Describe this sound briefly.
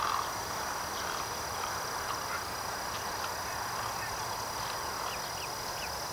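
Marsh ambience at a feeding flock of great egrets and ibises.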